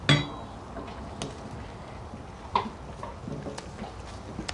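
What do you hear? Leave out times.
Light clicks and taps of a plastic spoon against a clay pot as pork ribs are stirred.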